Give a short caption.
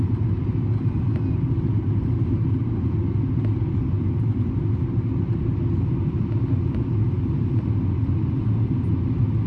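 Airliner cabin noise heard from a passenger seat during the descent.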